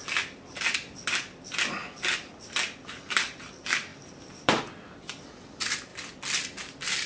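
Twist-top pepper and salt grinders being turned, a run of dry crunching clicks about two to three a second as peppercorns and salt crystals are ground, with a short break a little past halfway.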